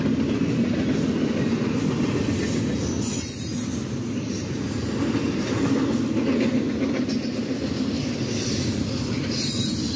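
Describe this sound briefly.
Double-stack intermodal freight train passing close by: a steady rumble of steel wheels on rail, with a high-pitched wheel squeal that comes and goes and scattered clicks as wheels cross rail joints.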